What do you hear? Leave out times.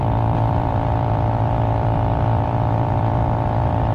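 Trailmaster MB200X minibike's Tillotson 225cc single-cylinder engine running under way at cruising speed.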